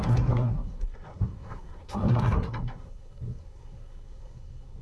Underwater Kakan, Croatia - (795) Anchoring Mesa recording
Recording from Mesa during anchoring.
Recorded with UNI mics of Tascam DR100Mk3